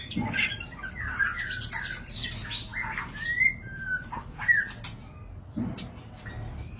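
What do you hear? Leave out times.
White-rumped shamas (murai batu) giving mating calls: a dense run of quick chirps, short whistles and harsh squawk-like notes, mixed with sharp clicks.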